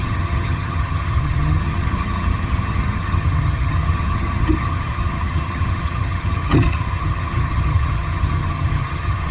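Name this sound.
car door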